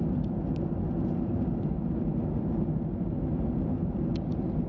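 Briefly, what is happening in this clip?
Steady cabin drone of a Boeing 737-800 in flight, engine and airflow noise heard from inside the passenger cabin, with a few faint clicks.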